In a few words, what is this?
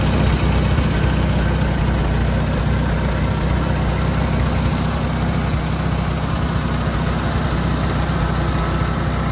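tractor engine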